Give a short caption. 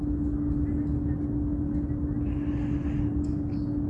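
A steady mechanical drone held at one even pitch, over a low rumble.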